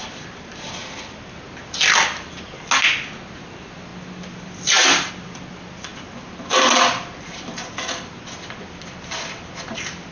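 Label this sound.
tape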